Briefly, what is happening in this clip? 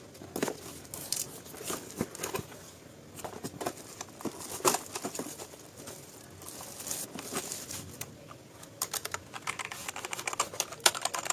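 Keys of a mechanical computer keyboard being pressed: irregular clacking keystrokes, some in quick runs.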